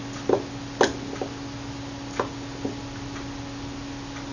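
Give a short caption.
Small screwdriver working tiny screws into a camera's metal side cover: a handful of light, irregular clicks and ticks over a faint steady hum.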